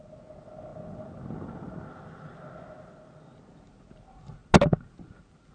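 Rushing air with a steady whistling tone as a rope jumper free-falls. It swells over the first couple of seconds and fades, then a sharp, loud double knock of the gear about five seconds in.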